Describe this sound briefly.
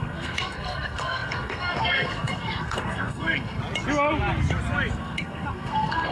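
Indistinct spectator voices and chatter at a youth baseball game.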